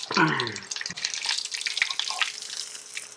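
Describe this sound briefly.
Breaded fish pieces frying in a pan of oil, sizzling and crackling, with tongs clicking against the pan as pieces are lifted out.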